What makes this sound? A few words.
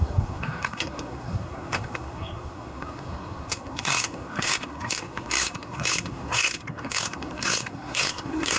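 ratchet wrench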